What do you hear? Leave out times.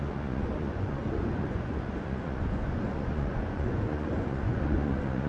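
City street ambience at night: a steady low rumble of traffic.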